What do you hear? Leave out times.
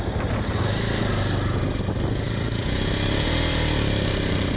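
Motorcycle engine revved hard while the bike is stuck in mud, its rear tyre spinning without grip.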